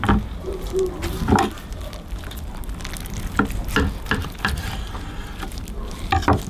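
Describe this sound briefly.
Knife slicing through the crusty bark of smoked beef ribs on a wooden cutting board: crackly crunching with a string of sharp clicks and taps.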